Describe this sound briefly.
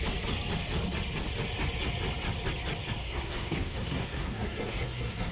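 Steam locomotive passing with a train of carriages.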